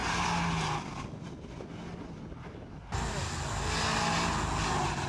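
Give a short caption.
Subaru Impreza sedan's engine revving hard through a cone slalom, its pitch rising and falling as the throttle is worked.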